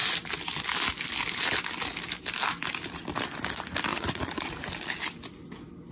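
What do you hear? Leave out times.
Foil trading card pack wrapper crinkling and tearing as it is pulled open by hand.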